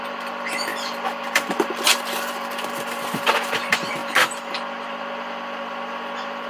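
Light clicks and knocks of kitchen handling, then one sharp, loud clack about four seconds in as the over-the-range microwave's door is shut, over a steady faint hum.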